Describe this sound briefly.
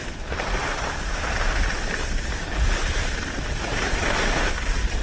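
Wind buffeting an action camera's microphone during a downhill ski run, with low rumbling gusts now and then, over the steady hiss and scrape of skis sliding on groomed snow that swells and fades again and again.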